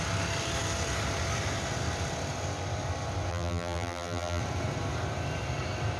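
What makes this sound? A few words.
ambient noise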